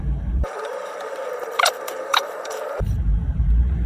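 Fountain pen being filled from an ink bottle by twisting its converter: faint handling with two short squeaks, the first about two seconds in and the second half a second later.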